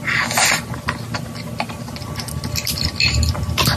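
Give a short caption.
A person chewing and eating tteokbokki (chewy rice cakes in spicy sauce) close to the microphone.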